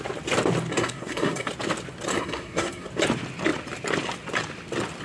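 Marching boots striking the ground during a parade drill: scattered sharp footfall knocks at uneven spacing over a low background murmur.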